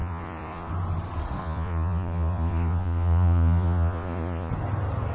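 Street traffic: a motor vehicle's low engine rumble swells as it passes, loudest about three and a half seconds in, then eases off.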